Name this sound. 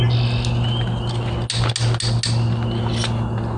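tent stakes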